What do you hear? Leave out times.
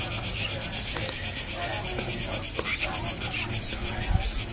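Cicadas buzzing in the trees.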